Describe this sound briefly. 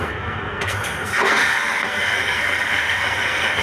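Airbus A330 vacuum toilet flushing.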